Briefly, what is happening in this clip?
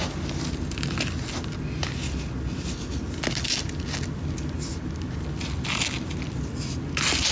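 Hands squeezing and crumbling clumps of dry, crunchy sand that fall back onto a sand mound.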